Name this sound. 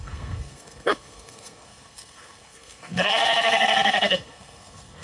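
sheep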